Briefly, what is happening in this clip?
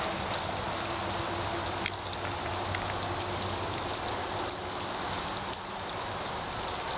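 Steady rushing of creek water.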